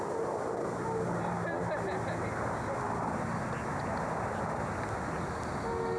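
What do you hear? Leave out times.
A steady rushing outdoor noise, with faint voices in the background.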